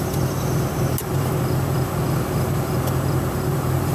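A 2005 Pontiac Sunfire's engine idles steadily with the electric radiator cooling fan running, heard from inside the car. The fan is working again now that its blown fuse has been replaced, and it is cooling the overheated engine. There is a single short click about a second in.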